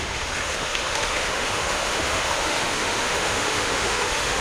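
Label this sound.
fish splashing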